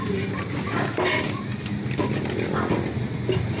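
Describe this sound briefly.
Clay roof tiles clinking and knocking against each other as they are handled and set in place. The knocks come irregularly.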